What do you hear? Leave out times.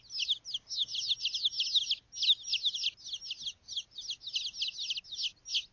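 Baby chicks peeping.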